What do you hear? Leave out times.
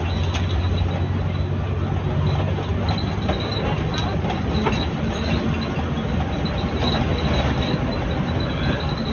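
Engine drone and road noise inside a moving intercity bus's cabin, with scattered light rattles.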